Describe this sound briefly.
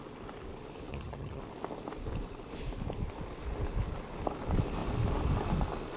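Bicycle riding over a rough trail with wind buffeting the microphone, giving a steady low rumble. Scattered clicks and knocks from the bike come through.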